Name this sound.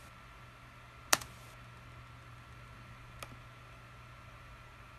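computer mouse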